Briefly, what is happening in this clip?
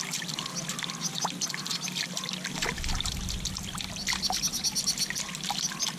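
Water from a stone bubbler fountain trickling and splashing into a pond.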